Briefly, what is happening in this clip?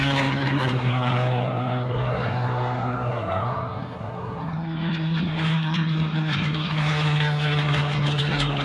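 P-51 Mustang fighters' Merlin V12 engines running at high power as the planes take off and pass.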